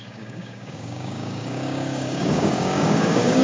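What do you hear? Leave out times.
Motorcycle engine idling at a stop.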